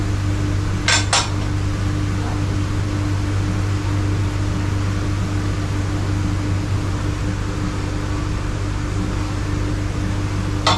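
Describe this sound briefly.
Steel bars and fittings of a Delta cylinder-head pressure tester clinking as they are adjusted by hand.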